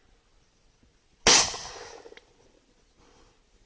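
A single rifle shot about one and a half seconds in: one sharp report fired close by, with a short trailing echo. It is the sniper's shot at the grenade launcher operator.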